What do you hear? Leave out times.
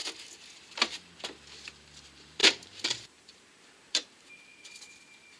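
Plastic wheel arch liner being handled and pushed into place in a car's wheel well: scattered light clicks, knocks and rubbing of plastic.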